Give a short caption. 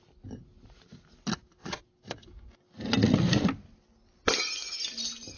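A run of separate crunching, smashing and breaking-glass sounds, sudden crashes with short pauses between them.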